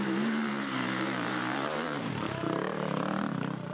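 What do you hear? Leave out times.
Enduro motorcycle engines revving hard in repeated rising and falling surges as the bikes climb a dirt trail.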